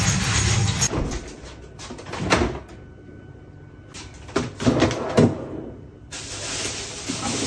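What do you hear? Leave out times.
Household handling sounds: a string of irregular knocks, clicks and clatters, with doors or cupboards opening and closing.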